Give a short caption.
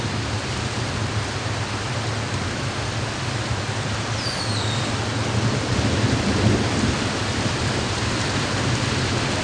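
Heavy rain pouring down in a steady downpour.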